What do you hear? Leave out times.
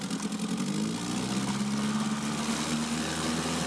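1972 Evinrude 4 hp Lightwin twin-cylinder two-stroke outboard running in a test tub, its exhaust churning the water.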